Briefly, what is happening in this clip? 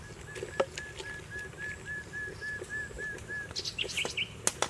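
Wild birds chirping and calling, with several short rapid trills, and a few sharp knocks and clicks in between.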